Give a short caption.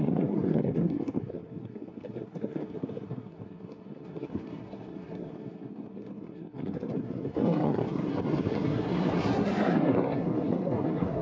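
Bass boat running at speed on plane: wind rushing over the microphone and water spray along the hull, over the drone of its Mercury Pro XS outboard.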